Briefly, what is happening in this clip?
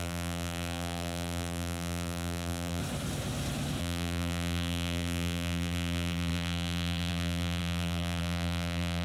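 Norfolk Southern freight train's GE diesel locomotives approaching and passing with a steady engine rumble and wheel noise.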